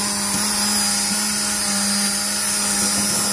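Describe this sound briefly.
Electric immersion blender running steadily, blending béchamel sauce in a stainless steel pot; a continuous motor whir.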